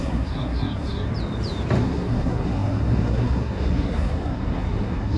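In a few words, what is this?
bird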